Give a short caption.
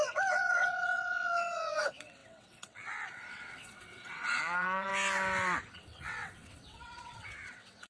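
Farmyard animal calls, chickens among them.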